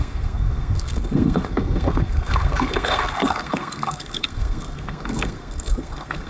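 Irregular clicks, knocks and rustles of handling aboard a plastic sit-on-top fishing kayak.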